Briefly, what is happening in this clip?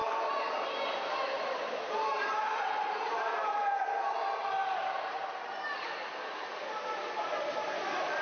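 Players and coaches shouting to each other across an echoing indoor pool hall during a water polo game.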